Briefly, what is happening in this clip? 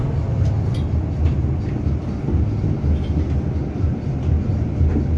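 Cabin rumble of a double-decker bus heard from the upper deck: steady low engine and road noise as it drives.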